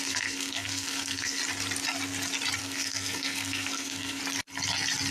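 Okra (ladies finger) pieces frying in oil in a nonstick pan, sizzling and crackling as a wooden spatula stirs and scrapes them, over a steady low hum. The sound cuts out for an instant about four and a half seconds in.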